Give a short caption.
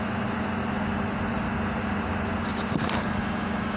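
Ambulance engine running at idle with a steady hum.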